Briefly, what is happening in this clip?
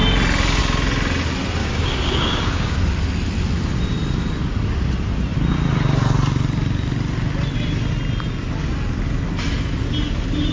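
Traffic on a busy city road: a steady stream of vehicles passing, the noise swelling as each goes by, with a few short high-pitched toots here and there.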